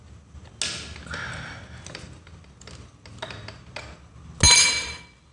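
A thin metal tool knocking and clinking against an angle grinder's cutting disc and lock nut: a sharp click about half a second in, a few small ticks, then a loud metallic knock that rings briefly near the end.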